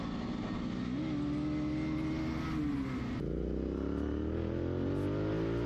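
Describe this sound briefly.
Motorcycle engine heard from the rider's seat while riding, its pitch rising and falling with throttle and gear changes.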